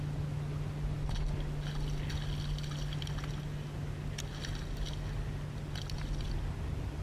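Steady low drone of a distant boat motor over water lapping, with several short bursts of high rattling clicks.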